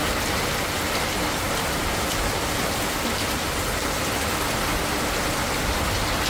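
Heavy rain falling steadily: an even, unbroken hiss with a few faint ticks of drops.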